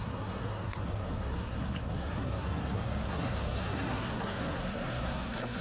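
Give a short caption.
Car engine running and tyre noise as the car drives along, its pitch wavering slightly.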